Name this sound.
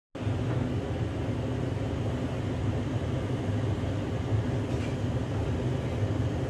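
deep frying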